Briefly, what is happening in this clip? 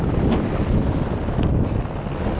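Wind rushing over a body-worn action camera's microphone, together with a snowboard scraping and chattering over hard, chunky snow at speed.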